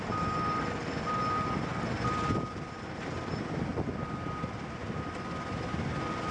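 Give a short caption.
Heavy earthmoving equipment running together: the Cat 325CL excavator's diesel engine working as it loads dirt into a screening plant, which runs alongside in a steady mechanical din.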